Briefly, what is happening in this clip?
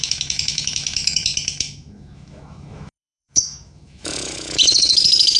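Fischer's lovebird giving its rapid 'ngetik' call, a fast, steady run of high clicking notes like typing, with small shifts in pitch.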